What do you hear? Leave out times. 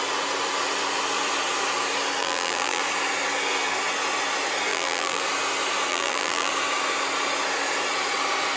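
Handheld hair dryer running on high.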